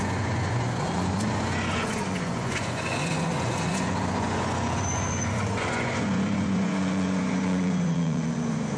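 A 6-71 Detroit Diesel two-stroke inline-six in a 1968 GMC truck, running loud under load as the truck is driven. Its pitch climbs and drops several times as engine speed changes.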